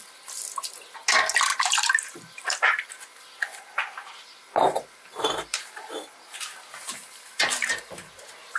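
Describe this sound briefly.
Bricklaying with wet refractory mortar: a steel trowel scraping and slapping mortar onto firebricks, with bricks knocking as they are handled and set.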